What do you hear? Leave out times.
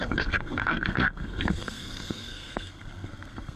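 Scuba diver breathing through a regulator underwater: a hiss on each inhale.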